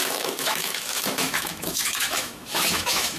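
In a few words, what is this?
stretch wrap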